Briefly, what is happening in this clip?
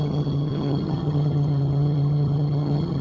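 Jet airliner engines heard from inside the cabin: a steady low rumble with a high, even fan whine.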